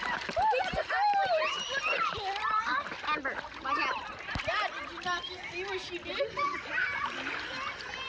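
Pool water splashing and sloshing around a phone held at the surface, with several voices talking at once, all muffled by a waterproof phone case.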